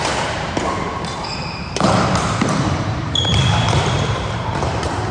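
Badminton rally in a large hall: sharp racket strikes on the shuttlecock, a loud one about two seconds in and another near the end, with lighter hits and footsteps between them and brief high shoe squeaks on the court floor.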